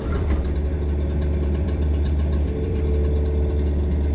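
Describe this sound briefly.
Mini excavator's diesel engine running steadily under work, with a few faint knocks and scrapes from the machine working the concrete.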